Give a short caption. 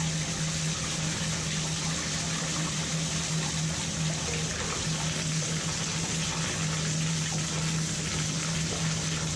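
Water jetting at full pressure from an open copper tub-spout pipe and splashing into a bathtub, a steady rush with a constant low hum beneath it, as the line through a newly installed shower valve is flushed out.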